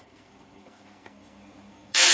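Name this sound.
angle grinder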